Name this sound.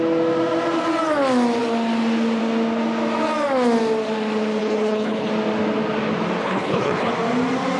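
race car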